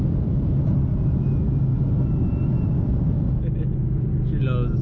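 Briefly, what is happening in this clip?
Chevrolet Camaro engine breathing through Speed Engineering long-tube headers, heard from inside the cabin, pulling hard at part throttle.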